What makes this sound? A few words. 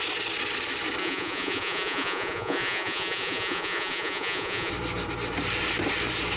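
rubbing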